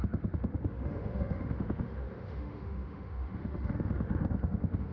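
Firework shells bursting in a rapid, continuous barrage: many low booms and crackles running into one another.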